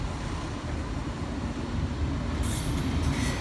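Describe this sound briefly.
Freight train passing close, led by an NR class diesel-electric locomotive (GE Cv40-9i): a steady low engine drone with the rumble of wheels on track.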